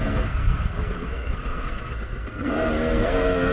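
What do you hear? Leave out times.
Dirt bike engine heard from on board, revving up and dropping back again and again as the rider works the throttle along the trail.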